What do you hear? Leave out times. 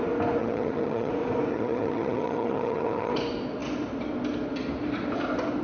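STEP 100 escalator step-cleaning machine running on escalator steps: a steady mechanical hum.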